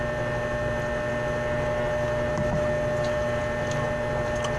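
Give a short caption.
A steady electrical hum made of several level tones, with a few faint, brief clicks.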